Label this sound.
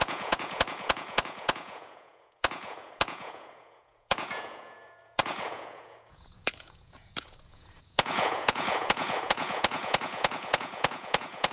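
pistol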